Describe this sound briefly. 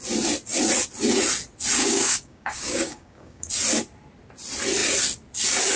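Small paint roller rolling paint onto a plywood cabinet, a hissing rub with each stroke.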